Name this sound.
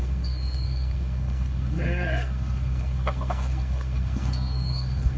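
farm animal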